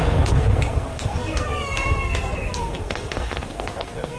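The low rumble of an aerial firework burst dying away, with scattered sharp crackles over the first few seconds. A thin, high, wavering cry is heard about a second in and again near the end.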